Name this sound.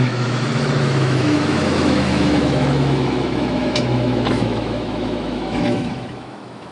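car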